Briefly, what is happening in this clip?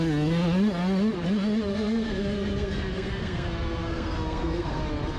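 Husqvarna TC 85 single-cylinder two-stroke dirt bike engine being ridden, its revs climbing and falling with throttle and gear changes.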